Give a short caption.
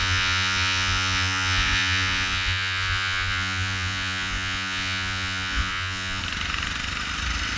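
Go-kart engine running on track, heard from on board.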